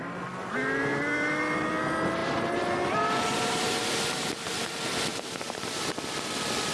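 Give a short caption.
Mercury Black Max 175 hp V6 two-stroke outboard driving the boat, with wind and water rush. After a sharp click early on.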